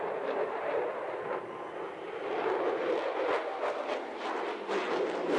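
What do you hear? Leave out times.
Jet noise from a Grumman F-14 Tomcat's twin engines as it flies past.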